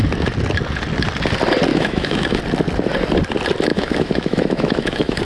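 Road bike rattling over cobblestones (pavé): a continuous, dense clatter of rapid jolts from the frame, handlebars and the gear mounted on them.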